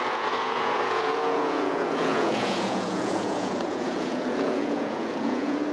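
A pack of winged dirt-track sprint cars racing at full throttle, their V8 engines rising and falling in pitch as they pass.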